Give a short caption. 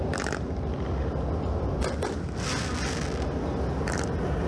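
A pack of dirt late model race cars' V8 engines running hard together around a dirt oval, a loud, steady, dense engine noise.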